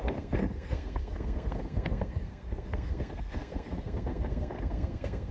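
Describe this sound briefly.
Heavy wind buffeting the microphone at the open window of a moving train, over the train's low running rumble and clatter.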